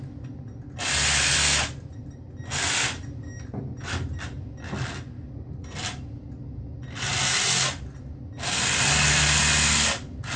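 Small electric motor of a 3D-printed radio-controlled model destroyer, driving its propeller shaft through 3D-printed gears, run in short throttle bursts. The longest run, about a second and a half, comes near the end.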